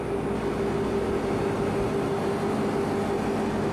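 Refrigeration condensing unit for an R22 milk tank running on cooling: the condenser fan gives a steady rush of air over a steady hum from the motor and compressor.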